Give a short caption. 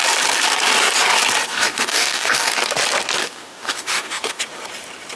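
Packing tape being slit and torn, cardboard box flaps pulled open, and plastic bubble wrap crinkling and crackling as it is handled.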